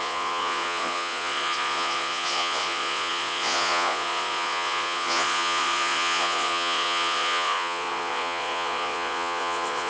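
Small metal lathe running steadily, turning an oil-hardening tool-steel rod with a cutting tool; the cutting noise eases off about seven and a half seconds in. Near the end a hand file is worked against the spinning rod.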